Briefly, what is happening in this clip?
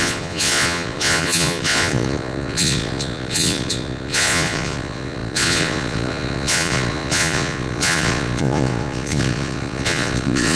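Construction-site hammering.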